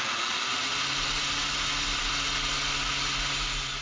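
Corded angle grinder with a braided wire wheel running steadily and wire-brushing rust off a steel brake disc: a loud, scratchy hiss over the motor's hum. It winds down and stops near the end.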